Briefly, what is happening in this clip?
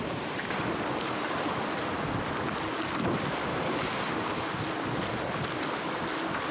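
Water rushing and splashing along the hulls of a Telstar 28 trimaran sailing at speed, with wind buffeting the microphone.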